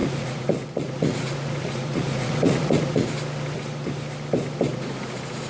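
Dry-erase marker squeaking across a whiteboard in short strokes, coming in a few quick clusters, over a faint steady low hum.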